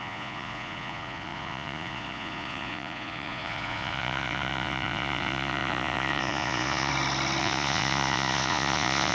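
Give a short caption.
Massey Ferguson 265 tractor's three-cylinder diesel engine working under load as it pulls a heavily loaded trolley of soil past.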